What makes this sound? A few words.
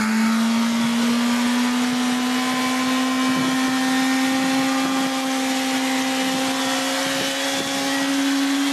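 motorcycle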